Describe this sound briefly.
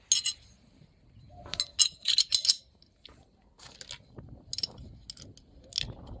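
Sharp metallic clicks and clinks in irregular clusters as a Glock 17 Gen 5 slide, a 664werx .380 ACP conversion barrel and the recoil spring assembly are handled and fitted together.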